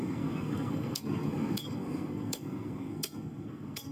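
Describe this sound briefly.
Sledgehammer blows on a steel drift, driving a bronze bushing into a heavy truck's leaf-spring bracket housing.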